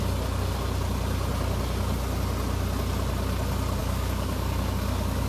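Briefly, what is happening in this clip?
Sonalika Sikandar tractor's diesel engine running steadily under load while it drives a rotavator through wet paddy mud.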